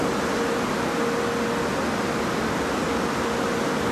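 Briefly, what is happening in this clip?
Automatic tunnel car wash running: a loud, steady rushing noise, with a steady hum that fades in and out.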